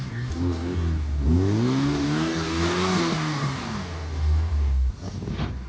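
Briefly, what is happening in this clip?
Car engine revving up and down repeatedly under load while a stuck Lada Niva is towed out on a strap.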